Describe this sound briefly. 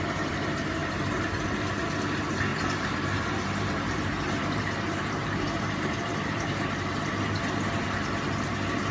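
Reef aquarium coral trays with water circulating and pumps running: a steady wash of water over a low, steady hum.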